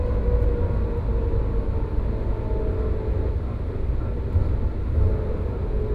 Daan District, Taipei City - Wenshan Line (Taipei Metro)
from Liuzhangli Station to Muzha Station, Sony PCM D50 + Soundman OKM II